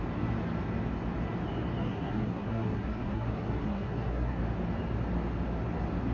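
Steady low hum and rumble of a Hankyu 1000 series electric train standing at a station platform, its equipment running at rest, with the general noise of the station around it.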